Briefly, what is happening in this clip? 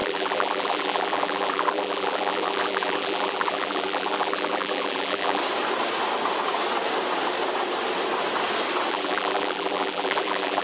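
Two-roller wood debarker running with a load of logs, the rollers churning the stems against each other and the steel trough as the bark is stripped off. A loud, steady, dense noise of wood knocking and scraping, unbroken throughout.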